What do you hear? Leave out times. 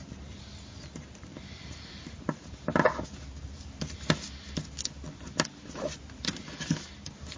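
Origami paper being folded and creased by hand: scattered short rustles and crackles of the sheet, with a few louder swishes as flaps are turned and pressed flat.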